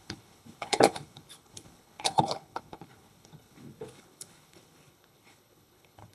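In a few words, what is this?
pouring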